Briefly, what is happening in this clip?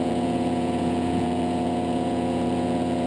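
Two-seat paramotor trike's engine and propeller running at a steady high throttle, heard from aboard in flight.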